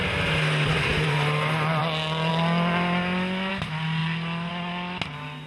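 Seat Córdoba World Rally Car's turbocharged four-cylinder engine held at high, fairly steady revs as the car climbs past, getting louder then fading. Two sharp cracks come in the second half.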